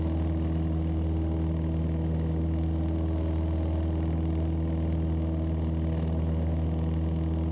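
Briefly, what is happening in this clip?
Cessna 152's four-cylinder Lycoming engine and propeller running steadily at climb power, heard from inside the cockpit.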